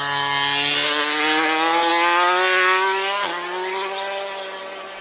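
A vehicle engine running, its pitch rising slowly as it grows louder, then levelling off and fading.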